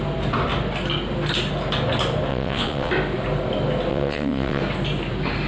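Eating by hand: irregular clicks and wet smacks of chewing and of fingers working curd-soaked rice (dahi pakhala) on plates, over a steady low hum.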